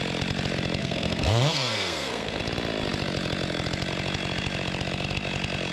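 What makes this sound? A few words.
chainsaw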